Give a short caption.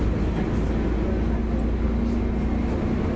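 2004 Gillig Phantom transit bus's Cummins ISL diesel engine and Voith D864.3E transmission running with a loud, steady low rumble and a steady hum that holds one pitch.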